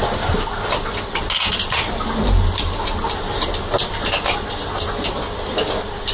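Bosc monitor lizard crunching the shell of a juvenile giant African land snail in its jaws: irregular sharp cracks and clicks, loudest a quick cluster of cracks about a second in.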